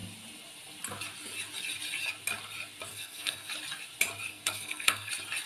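Metal spoon stirring and scraping in a stainless steel bowl, mixing ground spices with a little water into a paste. Irregular clinks and scrapes start about a second in.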